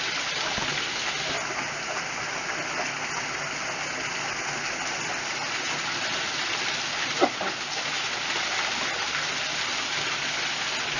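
Steady rushing of a forest stream flowing over rocks into a shallow pool. About seven and a half seconds in, one short pitched sound stands out above it.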